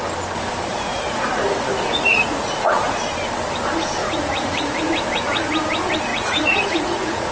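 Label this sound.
songbird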